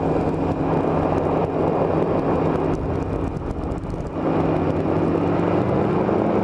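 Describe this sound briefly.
Powered parachute's engine and propeller running steadily in flight, heard from on board.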